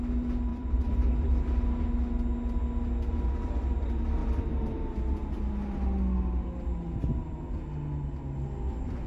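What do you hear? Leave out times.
Cabin of an SOR NS 12 electric bus under way: the electric drive's steady whine over low road rumble.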